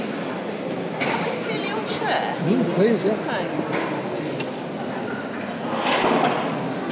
At lunchtime during the In The Field symposium at the British Library I sat in the library cafe eating my ham and egg sandwich. Within seconds of pressing record a lady approached me and asked "Can we steal your chair". An interesting collection of words - 'we' as in not just her and 'steal' as in taking something that belongs to someone else.
Recorded on iPhone 5 with 'iSaidWhat?!' App. Trimmed and saved in Audacity.
London Borough of Camden, UK, 16 February 2013, 13:16